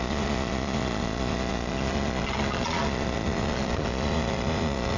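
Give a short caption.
Steady electrical mains hum with several faint tones, broken by a few faint, short clicks.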